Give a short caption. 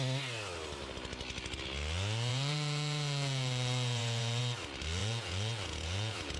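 Gas chainsaw cutting trees, the engine held at high revs through long cuts and dropping briefly in pitch between them.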